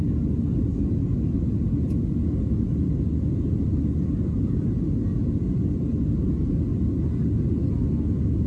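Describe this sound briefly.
Boeing 737-700 cabin noise heard from a window seat during the climb after takeoff: a steady, loud low rumble of the CFM56-7B engines at climb thrust and the airflow over the fuselage.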